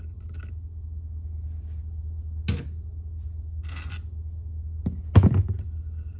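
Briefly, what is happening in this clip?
Metal clicks and clinks from a lever-type valve spring compressor and small valve-train parts being handled on an aluminum cylinder head.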